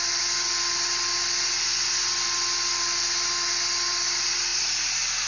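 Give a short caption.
Angle grinder with a hoof-trimming wheel running faintly, a steady motor whine over hiss.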